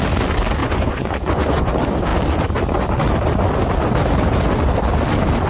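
Wind buffeting the microphone over the steady rumble of an open vehicle driving across a rough field, with scattered small knocks and rattles.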